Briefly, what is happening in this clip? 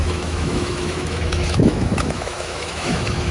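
Concrete pump running steadily with a low engine hum, as wet concrete pours from the pump hose into a rebar-filled footing trench with small splatters.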